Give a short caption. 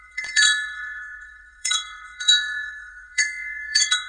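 Wind chime tinkling.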